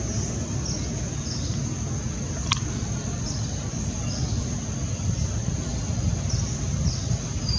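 Outdoor tree-canopy ambience: a steady high insect drone over a low rumble, with faint short chirps every second or so. A single sharp click comes about a third of the way in.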